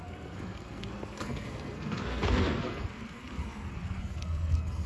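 Low rumble of road traffic, with a short loud burst of noise about two and a half seconds in.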